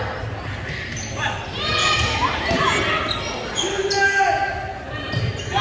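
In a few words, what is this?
volleyball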